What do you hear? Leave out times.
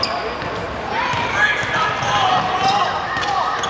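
Gym sound of a basketball game: a ball bouncing on the hardwood floor, sneakers squeaking and players and spectators shouting.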